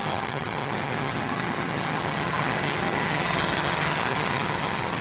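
A motor vehicle's engine running steadily, with a rushing hiss that swells and fades about three to four seconds in.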